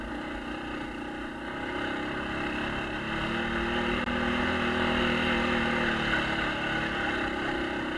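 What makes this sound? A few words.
ATV engine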